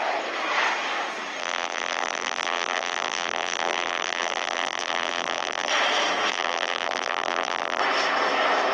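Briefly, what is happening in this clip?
Dassault Falcon 900's three turbofan engines passing in flight.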